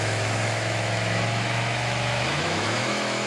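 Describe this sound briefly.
Two-wheel-drive pulling truck's engine running flat out under load while dragging the weight sled.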